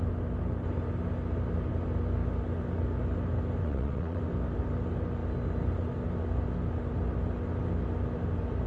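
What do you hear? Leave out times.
Steady low background rumble with a constant low hum, unchanging throughout, with no rise or fall.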